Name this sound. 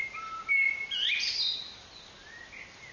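bird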